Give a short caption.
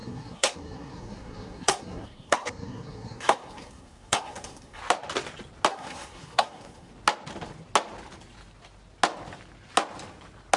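A large, heavy forged knife chopping a woody stalk into pieces against a wooden log.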